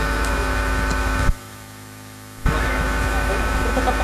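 Steady electrical hum and buzz from a stage PA system, made of several steady tones. About one and a half seconds in it cuts out with a click, then comes back about a second later with another click.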